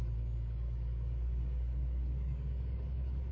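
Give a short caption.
Steady low drone of a truck's engine and road noise heard from inside the moving cab.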